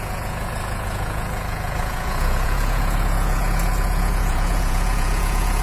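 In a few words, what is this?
backhoe engine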